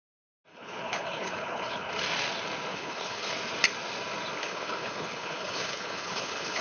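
Pork chops sizzling on a hot grill grate: a steady hiss that starts about half a second in, with a few sharp clicks of metal tongs, the clearest about three and a half seconds in.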